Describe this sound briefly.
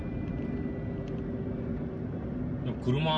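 Steady engine and tyre rumble of a car driving, heard from inside the cabin.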